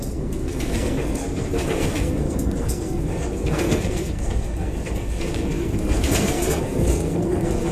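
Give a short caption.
Kyiv-12.03 trolleybus riding at speed, heard from inside the passenger cabin: a steady running and road rumble.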